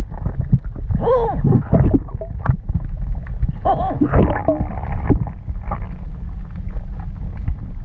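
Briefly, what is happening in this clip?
Muffled underwater sound: a low rumble with scattered knocks and clicks.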